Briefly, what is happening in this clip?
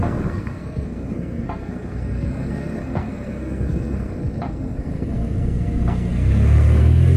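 Honda Elite 80 (CH80) scooter's single-cylinder engine running while riding, with wind rushing on the microphone.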